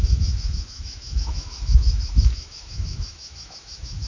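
Cicadas singing: a high, rapidly pulsing buzz that keeps on without a break, with gusts of wind rumbling on the microphone.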